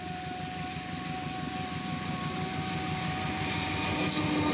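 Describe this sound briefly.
Indonesian diesel-hauled passenger train approaching on a curve.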